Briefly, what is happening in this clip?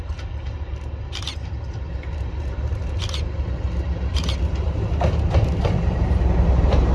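Class 37 diesel locomotive 37109 approaching, the low sound of its English Electric engine growing steadily louder.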